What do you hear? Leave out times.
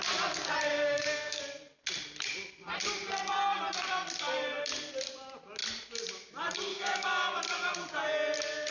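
A group of voices chanting together in unison over a rhythm of hand-held wooden sticks being struck.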